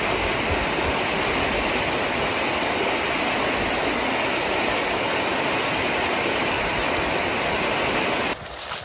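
Shallow, fast-flowing river rushing over stones and gravel bars: a steady rush of water that cuts off near the end.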